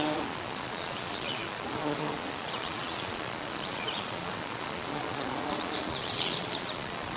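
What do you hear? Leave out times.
Bumblebee buzzing, a low hum that comes and goes in several short spells as it flies from flower to flower.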